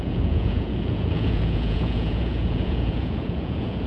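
Heavy downpour heard from inside a moving vehicle: a steady rushing hiss of rain on the windows and body over the low rumble of the vehicle and road.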